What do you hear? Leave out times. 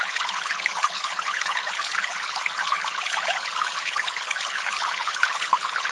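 Steady trickling of running water, like a stream, continuing evenly throughout.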